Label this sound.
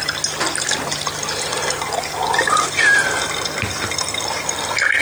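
liquid dripping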